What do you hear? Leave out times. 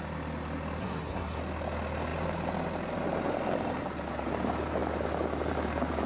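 John Deere 410E backhoe's 4.5-litre four-cylinder diesel engine running.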